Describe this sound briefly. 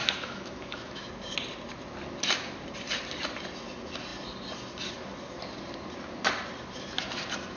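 Hands handling a wooden plow plane and tools on a workbench.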